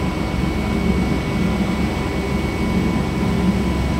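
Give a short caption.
KAIOU direct-to-garment (DTG) printer running, a steady machine hum with faint high tones and a low rumble that rises and falls.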